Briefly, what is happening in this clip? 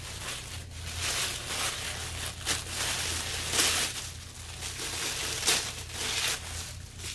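Plastic wrapping crinkling and rustling as a handbag is pulled out of it, coming and going in irregular surges.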